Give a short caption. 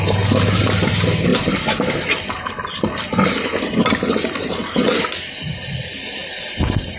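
Wooden spatula stirring and scraping pieces of meat in an aluminium cooking pot, with many sharp knocks against the pot, over a steady sizzling hiss of the meat cooking in its juices.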